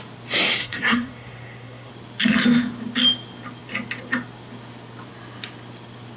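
A few faint metallic clicks and clinks of small steel parts being handled as a kingpin bushing is set onto the tool. The loudest clink comes about two seconds in and rings briefly, followed by a few small ticks. Otherwise near quiet.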